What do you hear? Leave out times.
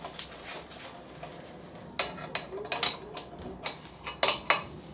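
Irregular sharp metallic clinks and taps as a hand tool knocks against a heavy metal vise while its bolts are tightened on a milling machine table.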